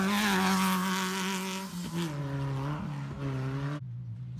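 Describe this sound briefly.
Off-road racing buggies and a trophy truck passing on a dirt track, their engines revving hard, the note rising and falling repeatedly with throttle and gear changes.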